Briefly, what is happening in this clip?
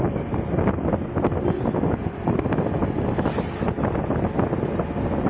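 Wind buffeting the phone's microphone from a moving vehicle: a steady, fluttering rumble.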